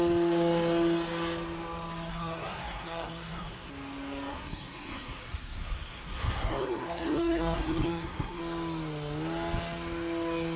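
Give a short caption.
Flex Innovations Mamba 10 radio-controlled aerobatic plane in flight, its electric motor and propeller whining.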